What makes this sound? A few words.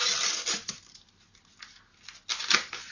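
paper packet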